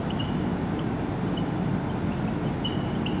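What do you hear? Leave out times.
Felt-tip marker writing on a whiteboard.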